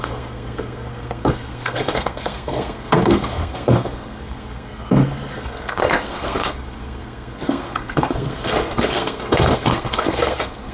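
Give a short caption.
Cardboard trading-card boxes being handled and pulled from their case: irregular scrapes, knocks and crinkling of cardboard.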